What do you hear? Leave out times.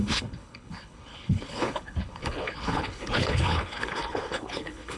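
A dog gnawing on a chew: irregular crunches and wet mouth noises with sharp clicks of teeth.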